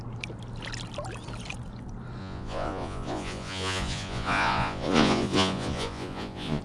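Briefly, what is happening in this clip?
A hooked redfish thrashing at the surface beside a kayak, throwing water in several separate bursts of splashing.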